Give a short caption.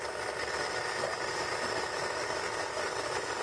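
A few short knocks.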